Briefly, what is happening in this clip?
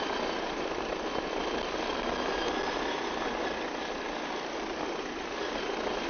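Linhai ATV single-cylinder engines running on the move, heard from the seat of one of the quads. The engine pitch rises and falls as they speed up and ease off.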